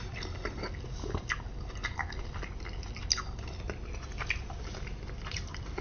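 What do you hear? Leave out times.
Close-up chewing of slimy cooked spinach: irregular wet mouth smacks and clicks.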